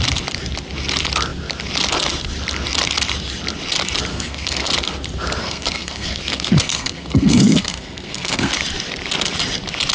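Spinning fishing reel being cranked to retrieve a lure, giving a fast, rhythmic scratchy clicking from the turning handle and gears. A short low hum is heard about seven and a half seconds in.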